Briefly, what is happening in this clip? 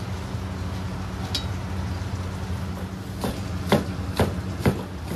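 Cleaver knocking on a wooden chopping block while cutting vegetables and red chillies.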